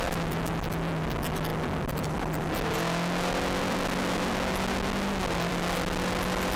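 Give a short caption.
Skip Barber race car engine running loud and close.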